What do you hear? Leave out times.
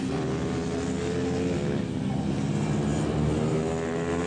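Several four-stroke racing motorcycles with manual gearboxes lapping a tight circuit. Their overlapping engine notes rise as the riders accelerate and fall as they brake and pass, over and over.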